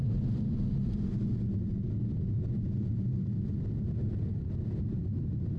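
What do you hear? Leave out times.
Steady, deep rush of airflow inside a glider's cockpit in flight.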